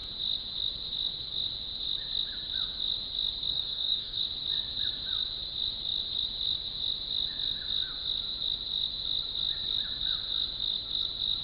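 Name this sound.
insects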